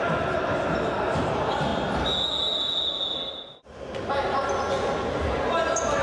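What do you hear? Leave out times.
Futsal game sound in a large hall: a ball thudding and bouncing on a wooden floor, with players' shouts echoing.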